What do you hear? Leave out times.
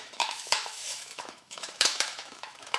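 Clear plastic blister of a Hot Wheels toy-car package being bent, crushed and pried off its card by hand: a dense, irregular run of sharp crackles and snaps.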